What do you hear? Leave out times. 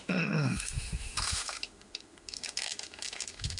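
Small steel screwdriver bits rattling in a plastic precision bit case and clicking as one is fitted to a screwdriver handle: scattered clicks and light rattles.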